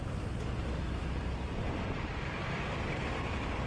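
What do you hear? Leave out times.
Yamaha Grand Filano Hybrid scooter's 125 cc single-cylinder engine running steadily on the move, with wind and road rush on the camera and passing traffic.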